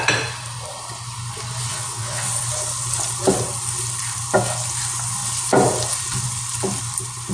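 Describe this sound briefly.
Sliced onion, red pepper and garlic sizzling in olive oil in a nonstick frying pan, being sautéed.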